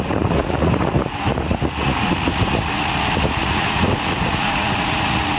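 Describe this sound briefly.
Small petrol motor on a homemade kontiki fishing raft running loudly, with wind on the microphone.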